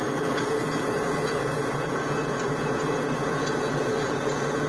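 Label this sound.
freight train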